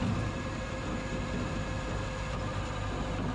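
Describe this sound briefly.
Tractor-driven firewood processor running steadily: a continuous machine drone with a whine of several steady tones, and irregular knocks and clatter from logs and split wood.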